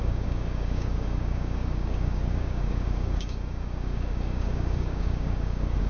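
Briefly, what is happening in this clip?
Scattered light clicks and taps of laptop internals being handled, a metal shield plate and the heatsink assembly, over a steady low hum.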